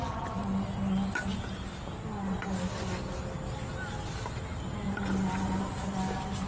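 An insect buzzing in on-and-off spells, with two sharp clicks, the first about a second in and the second just under two and a half seconds in.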